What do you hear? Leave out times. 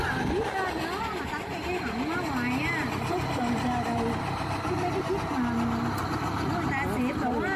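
Several people talking in the background over a steady low engine hum.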